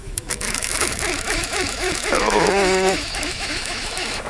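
A fishing reel ticking rapidly and buzzing while a hooked bass pulls hard against a bent rod. There is a thump right at the start, and a louder pitched buzz lasting about a second comes about two and a half seconds in.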